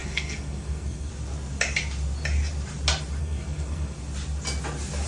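Knife clicking against a ceramic plate as chicken liver is cut on it, a few separate clicks with the loudest about three seconds in, as the knife is set down on the plate. A steady low hum runs underneath.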